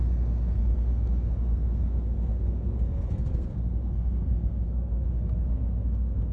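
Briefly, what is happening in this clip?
Steady low rumble of a semi-truck's engine and tyre noise heard from inside the cab while cruising on the highway.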